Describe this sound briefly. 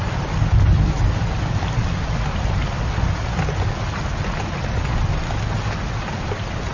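Steady light rain, an even hiss of falling drops.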